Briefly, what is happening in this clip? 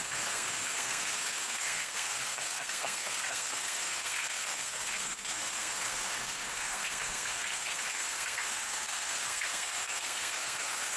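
Heavy hail pelting the porch roof overhead, a dense, steady clatter of hailstones with no letup.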